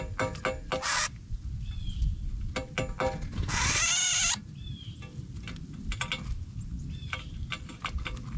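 Northern cardinals and sparrows feeding at a metal seed pan: quick runs of sharp, slightly ringing ticks as beaks peck seed against the pan, a few short high chip calls, and a loud rush of wing noise about three and a half seconds in and again near the end as birds take off or land close by.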